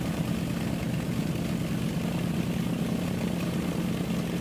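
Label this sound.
aircraft engine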